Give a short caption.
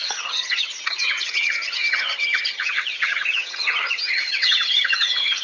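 Songbirds singing: a busy, unbroken stream of chirps, trills and whistles.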